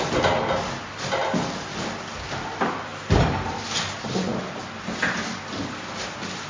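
Unboxing: plastic wrapping rustling and a cardboard box being handled, with several knocks as a heavy cut-off saw is lifted out. The loudest is a heavy thump about three and a half seconds in.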